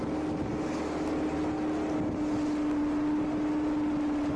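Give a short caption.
Boat engine running steadily under way, a constant drone, with wind and rushing water around it.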